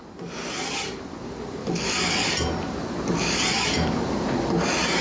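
Sandpaper wrapped on a hand block rubbed along a forged steel knife blade, four rasping strokes about a second and a half apart: hand-sanding the blade to remove scratches.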